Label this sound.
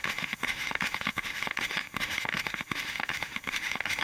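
footsteps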